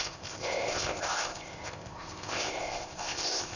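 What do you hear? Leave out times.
Plastic wrapper of a sanitary pad crinkling in several short bursts as it is handled and unwrapped.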